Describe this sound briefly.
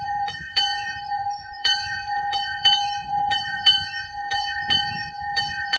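Small chapel bell rung rapidly.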